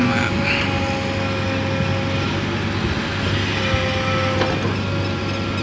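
JCB 3DX backhoe loader's diesel engine running steadily under working load, with a steady high hydraulic whine over the low engine hum as the backhoe arm swings and digs. The pitch drops briefly at the start as the bucket finishes tipping.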